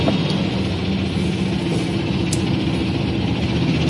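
Steady low rumble of engines in slow, close-packed road traffic, with vehicles idling or creeping at a junction.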